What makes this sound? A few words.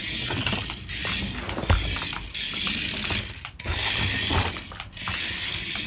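RC car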